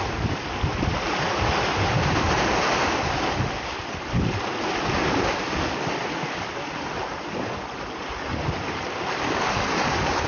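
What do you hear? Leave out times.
Ocean waves surging, with wind buffeting the microphone.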